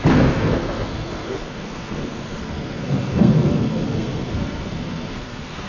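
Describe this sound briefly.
Thunderstorm with steady rain.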